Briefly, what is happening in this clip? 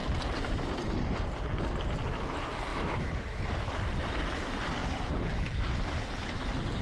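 Wind buffeting an action camera's microphone as a freeride mountain bike rolls fast down a dirt trail, with steady tyre noise and frequent small knocks and rattles from the bike over bumps.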